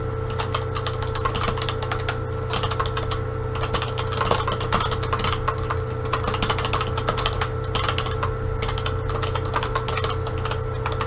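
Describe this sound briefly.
Computer keyboard being typed on in quick runs of keystrokes with short pauses between them, over a faint steady hum.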